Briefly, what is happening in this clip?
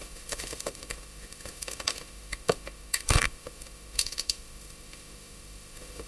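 Craft knife cutting and shaving a dry bar of white soap: scattered faint, crisp crackles and scrapes.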